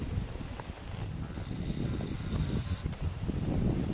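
Muffled hoofbeats of a horse loping on arena sand, under a low, uneven rumble of wind on the microphone.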